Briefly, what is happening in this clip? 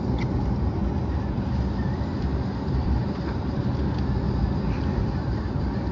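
Steady rumble of road and engine noise inside a car's cabin while driving.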